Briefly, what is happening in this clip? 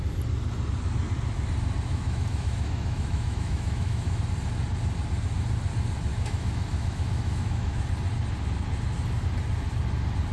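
Amtrak Downeaster passenger train standing with its P42DC diesel locomotive idling: a steady low rumble.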